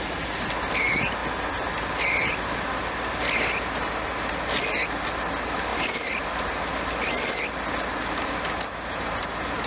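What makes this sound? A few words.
car horn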